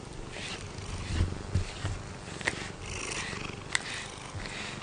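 Domestic cat purring while being brushed, with the brush swishing through its fur in strokes about once a second and a couple of small clicks.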